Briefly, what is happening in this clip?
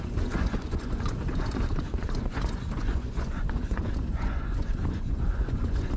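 Mountain bike descending a rough enduro trail over roots and rocks: a steady rushing of riding noise, with the bike clattering and knocking in quick, irregular hits.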